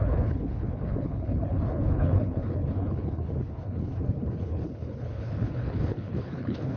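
Boeing 737-800's CFM56-7B turbofan engines at takeoff climb power, heard from behind as a steady deep jet rumble that thins in its upper part as the aircraft climbs away.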